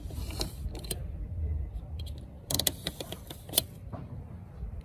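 Utility knife blade poking and scraping through plastic sheeting laid over wooden boards, slitting drainage holes: a scatter of short sharp clicks and scratches, the sharpest about three and a half seconds in, over a steady low rumble.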